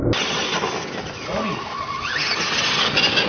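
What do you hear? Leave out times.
Radio-controlled monster trucks driving on a dirt track, their motors whining and rising and falling in pitch as they speed up and slow down.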